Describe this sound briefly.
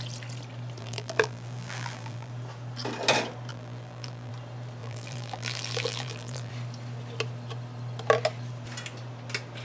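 Stainless-steel mixing bowls and utensils clinking and clattering as bagel-dough ingredients are weighed and poured in.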